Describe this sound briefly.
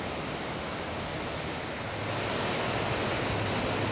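Ocean surf washing steadily, with wind noise on the microphone. A steady low hum sits underneath in stretches, and the noise shifts abruptly a few times.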